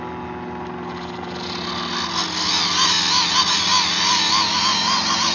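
A Du-Bro hand-crank fuel pump being cranked to pump fuel into an RC airplane's tank. It gives a wavering squeak that rises and falls about three times a second and grows louder about two seconds in.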